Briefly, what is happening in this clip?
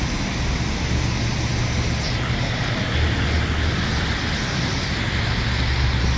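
City street traffic: a steady low rumble of passing cars and other motor vehicles.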